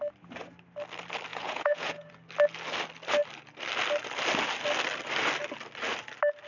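Clear plastic wrapping crinkling and rustling as a parcel's plastic cover is handled and pulled open, loudest about halfway through. Short beeps repeat about every three-quarters of a second, the phone's outgoing call tone.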